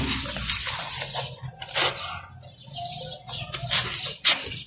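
Small scissors snipping through a craft foam sheet, with the sheet rustling as it is turned in the hands: irregular short cutting strokes.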